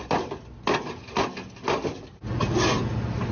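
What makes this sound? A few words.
shovel and hammer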